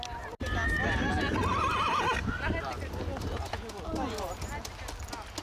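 A horse whinnying once about half a second in: a call of nearly two seconds that starts high, drops and wavers, with people talking around it.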